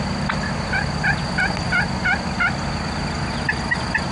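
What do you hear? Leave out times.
Wild turkey yelping.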